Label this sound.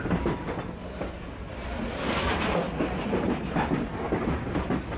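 train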